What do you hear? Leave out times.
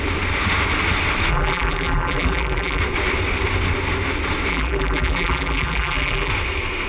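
Wind buffeting the board-mounted microphone over a street luge's wheels rolling on asphalt at speed.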